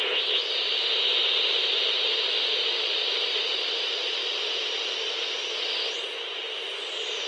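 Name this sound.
TV static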